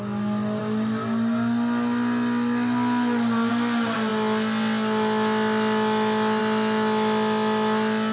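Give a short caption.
Polaris RZR Pro R big-bore four-cylinder engine pulling hard on a dyno on a prototype 3D-printed 68 mm throttle body. Its pitch climbs slowly and steadily up through the revs.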